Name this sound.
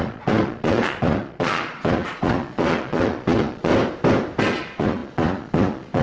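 hammer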